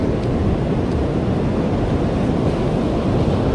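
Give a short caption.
Ocean surf breaking and washing up the beach, foamy water swirling around the feet, with wind buffeting the microphone.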